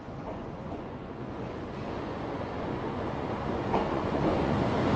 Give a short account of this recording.
People waiting, chatting, train arrival, I'm getting on the train. Zoom H2n, 2CH, handheld.